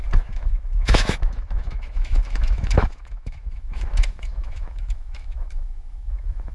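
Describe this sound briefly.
Pool water splashing and sloshing as a dog goes in and swims, heard from a camera strapped to its back, over a steady low rumble on the microphone.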